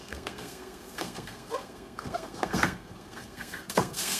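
Cardboard shoe box and its tissue-paper wrapping being handled: scattered light knocks and paper rustling, with a louder, brief rustle about four seconds in.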